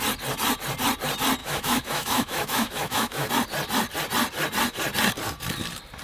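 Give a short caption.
Curved-blade hand pruning saw cutting through a branch.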